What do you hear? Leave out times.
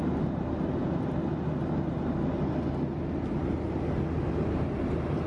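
Steady cabin noise of a Boeing 737-800 in flight: a deep, even rumble of its CFM56-7B engines and the rushing air.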